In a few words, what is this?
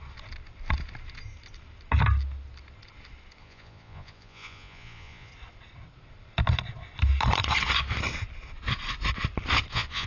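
wind noise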